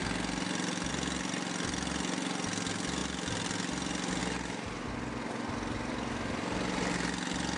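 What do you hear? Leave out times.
Ditch Witch trencher's small engine running steadily.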